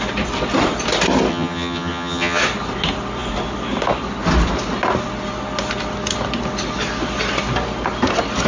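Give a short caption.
Kitchen clatter: scattered knocks and clinks of bottles and dishes being picked up and set down on a countertop.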